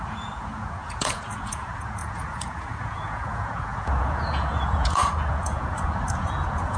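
Sharp plastic clacks of a child's toy golf club hitting a plastic golf ball: a faint one near the start, a louder one about a second in, and the loudest about five seconds in.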